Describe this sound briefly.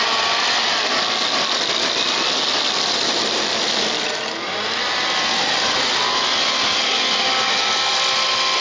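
Electric motors and gearing of a 3D-printed radio-controlled tracked snow blower running its auger and blower, a steady whine whose pitch wavers up and down as it throws snow from the chute.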